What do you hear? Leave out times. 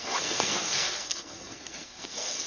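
Rustling and swishing of a nylon winter jacket and camera handling: a string of short, uneven scrapes and swishes.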